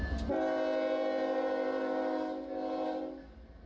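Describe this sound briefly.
Norfolk Southern diesel freight locomotive sounding its multi-chime horn for a grade crossing.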